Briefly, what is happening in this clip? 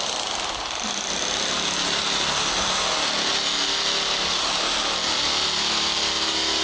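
Metabo drill with a wide flat scraper blade running steadily while it chisels dried carpet glue off a concrete floor.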